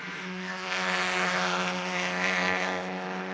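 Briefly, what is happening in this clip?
A pack of 1.5-litre hatchback race cars passing at speed one after another, engines at high revs.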